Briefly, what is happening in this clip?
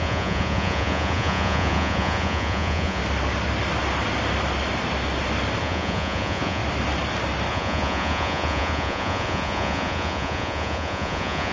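Steady low engine drone from a passing bulk carrier, under an even hiss of wind and sea.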